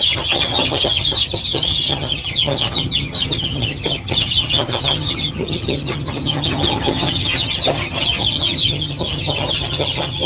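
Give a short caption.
A flock of five-week-old kampung (Indonesian native) chicks peeping constantly, many short high calls overlapping without a break.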